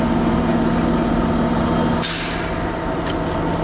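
Fire engine's engine running steadily close by, a loud even hum. About halfway through there is a short hiss, and one of its hum tones stops.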